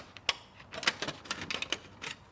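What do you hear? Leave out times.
Tin snips cutting aluminum step flashing: a series of sharp, irregular metal clicks and snips as the blades close on the sheet, with short pauses between cuts.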